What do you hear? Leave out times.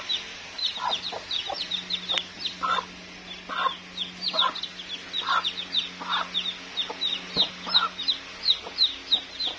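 Domestic chicks peeping rapidly in a steady stream of short, high, falling notes, with a hen clucking among them.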